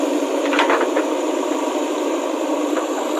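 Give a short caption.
JCB 3DX backhoe loader's diesel engine running steadily while the backhoe digs soil and stones, with a few sharp clanks and knocks scattered irregularly from the bucket and arm.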